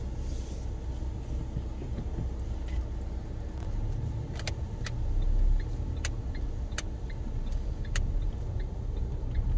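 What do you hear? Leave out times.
Car driving on a gravel dirt road, its engine and tyre rumble heard from inside the cabin.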